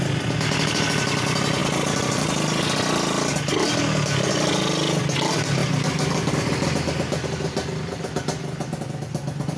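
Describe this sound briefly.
Yamaha Touch 125 motorcycle engine, freshly rebuilt with a new connecting rod, running.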